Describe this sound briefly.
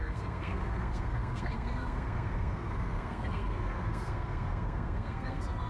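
Steady road noise heard from inside a moving car: a low rumble of tyres and engine under a faint steady whine.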